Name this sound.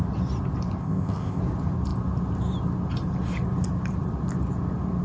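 cat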